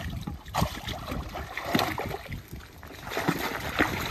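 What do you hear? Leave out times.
Water splashing and sloshing in irregular bursts, stirred up by otters playing in a small pool.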